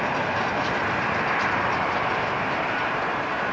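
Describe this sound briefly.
Boeing 737-800's CFM56-7B turbofan engines at takeoff power during the takeoff roll and lift-off, a steady, dense jet noise.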